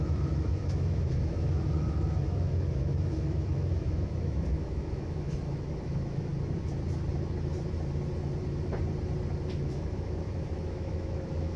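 Mercedes-Benz Citaro bus engine rumbling low and steady, easing slowly quieter, with a few faint clicks.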